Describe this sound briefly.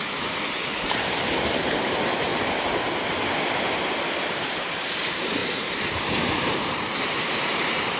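Small waves breaking and washing up on a sandy beach.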